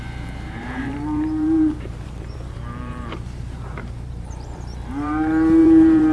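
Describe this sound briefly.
Cattle mooing.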